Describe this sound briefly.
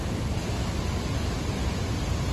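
Devi's Fall waterfall pouring into a narrow rock gorge: a loud, steady rush of falling water, heaviest in the low end.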